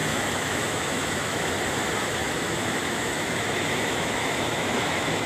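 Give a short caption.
Fast, muddy white water rushing and churning through a concrete channel: a steady, loud rush with no let-up.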